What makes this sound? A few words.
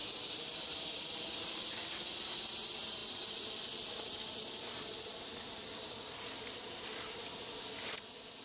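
insects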